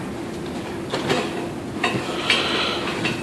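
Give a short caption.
A Boston terrier and a rabbit scuffling on carpet: a few faint rustles and light clicks, over a faint steady hum.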